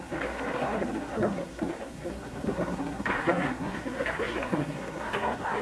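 Men shouting and yelling over scuffling noise in a slapstick brawl, on an early-1930s film soundtrack with a steady low hum.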